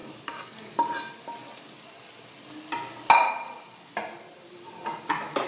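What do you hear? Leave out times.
A wooden spatula scraping and knocking a hot coconut-oil tempering of fried coconut slices, shallots and curry leaves out of a pan onto chicken curry in a metal pot, with a light sizzle. About nine sharp knocks, some leaving a short metallic ring.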